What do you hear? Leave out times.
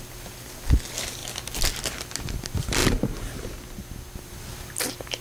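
A sheet of paper being handled, rustling and crinkling in a few sharp bursts.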